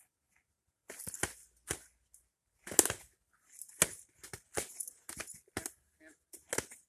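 Foam-padded LARP swords and shields hitting each other in a fast exchange of blows: a string of short, sharp smacks, a dozen or so, in irregular bunches over several seconds.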